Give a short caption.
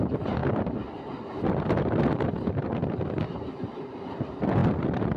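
Steady rumble of a moving vehicle, swelling and easing, with wind on the microphone.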